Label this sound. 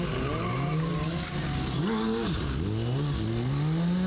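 motorcycle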